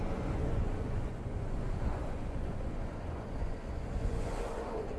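Wind rushing and buffeting over the microphone on a moving motorcycle at about 50–60 km/h, over the Yamaha motorcycle's engine and road noise.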